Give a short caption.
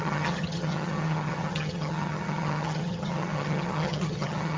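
Top-loading washing machine agitating a tub of sudsy water: a steady motor hum under regular swishes of sloshing water.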